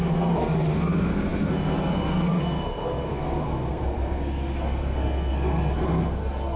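Scale RC crawler's electric motor and geared drivetrain whining as it crawls through loose sand, the whine rising and falling in pitch with the throttle over a steady low hum. The sound cuts off suddenly near the end.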